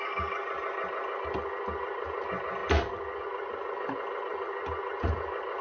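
The LESU 850K RC dozer's sound-system engine idle sound plays steadily through its tiny built-in speaker, thin and without low end. A few soft knocks come and go, and there is one sharp click about halfway through.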